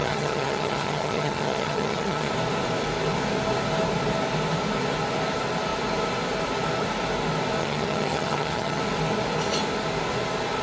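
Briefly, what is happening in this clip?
Steady fan noise with a faint whine through it, from the cooling fan of a switched-on fiber laser marking machine.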